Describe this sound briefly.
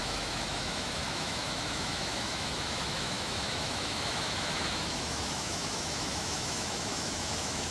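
Waterfall on the Töss river, water pouring steadily over a wide weir into a pool: an even, unbroken rushing of falling water.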